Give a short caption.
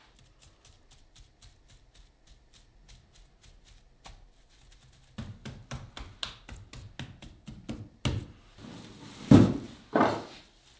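Heavy thumps of a full sack of potatoes set down on a wooden table.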